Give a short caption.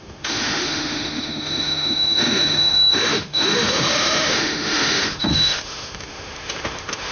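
Cordless drill boring pilot holes through the plastic underside of a car's rear bumper, its motor running with a high steady whine.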